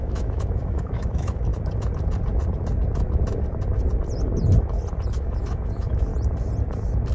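Baby coatimundi suckling at a bottle nipple, making quick irregular clicks several times a second, over the car's steady low hum. One soft bump about four and a half seconds in.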